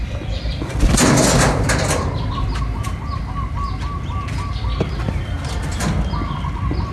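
Caged hill myna's wings flapping in a loud burst lasting about a second, about a second in, followed by a run of short, quick, evenly spaced notes at one steady pitch, which come again briefly later.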